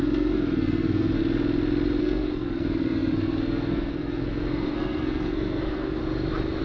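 Honda NC750X DCT's parallel-twin engine running at a steady pitch as the motorcycle rides along the road, the note wavering only slightly.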